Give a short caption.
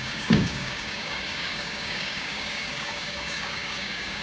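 Hot spring water running steadily into a wooden bathtub, a continuous even rushing.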